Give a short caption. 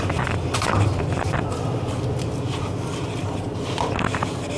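A few short knocks and clicks from a paper-lined metal sweet box being handled.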